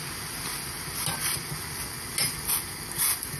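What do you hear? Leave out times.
Water boiling steadily in a stainless steel saucepan on a gas burner, a low rumbling hiss.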